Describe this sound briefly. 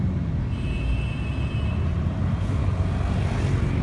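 Busy city street traffic: cars and buses passing in a steady rumble.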